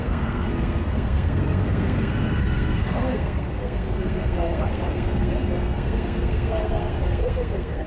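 Engines of queued cars and an auto-rickshaw running, a steady low rumble, with indistinct voices talking from about two and a half seconds in.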